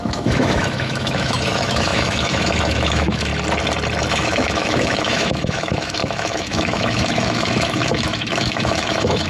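Engine coolant pouring in a steady stream out of the radiator as the cooling system is drained, with a few sharp knocks partway through.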